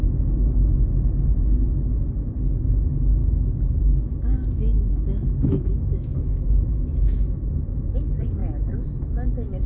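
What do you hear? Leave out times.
Steady low engine and road rumble heard inside a car driving slowly in town traffic.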